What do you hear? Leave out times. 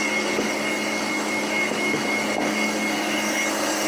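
Table-mounted router with a 6 mm straight bit cutting spline slots through the mitred corners of a wooden box.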